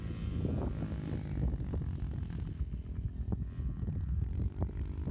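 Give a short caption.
Dirt bike engine running at fairly steady revs some way off across the track.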